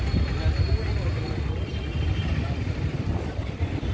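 Steady low rumble of street traffic, with faint voices in it.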